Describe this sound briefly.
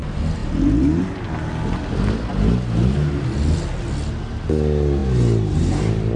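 Cars driving past one after another in a slow convoy, their engines revving up and dropping back as each pulls away.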